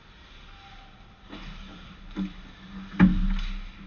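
Ice hockey play heard close to the net: a couple of light knocks of sticks and puck, then a loud sharp impact about three seconds in with a low rumble after it, as players crash the crease.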